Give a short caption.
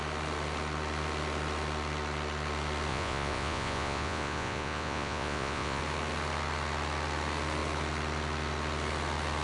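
Paramotor's backpack engine and propeller running steadily in flight, with a dense, even engine hum.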